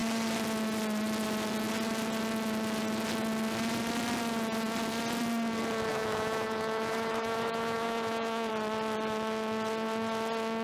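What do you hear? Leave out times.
DJI F330 quadcopter's brushless motors and propellers humming steadily in flight, heard close up from the onboard camera.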